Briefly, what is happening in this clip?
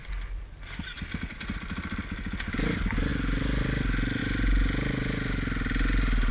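KTM 450 XC-F's single-cylinder four-stroke engine heard from the rider's helmet.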